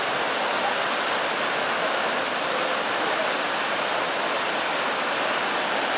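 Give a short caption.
The Horcones River rushing over rocks and small cascades: a steady, unbroken wash of water noise.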